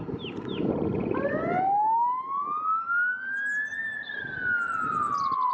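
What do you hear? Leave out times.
Water splashing and sloshing as a hand swishes toys around in a plastic tub, with runs of high chirps between.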